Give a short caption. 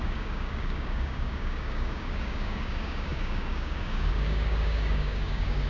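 Car interior noise: a steady low engine rumble with a hiss over it.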